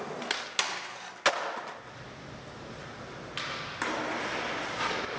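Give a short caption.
Skateboard sounds.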